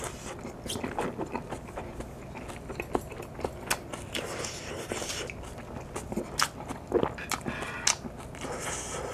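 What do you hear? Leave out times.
A person eating instant ramen.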